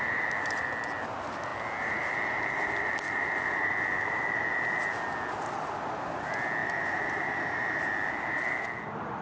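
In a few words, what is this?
frog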